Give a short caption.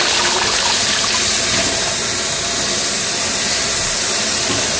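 Kitchen faucet running steadily into a water-filled stainless-steel sink while leafy greens are swished and rinsed by hand.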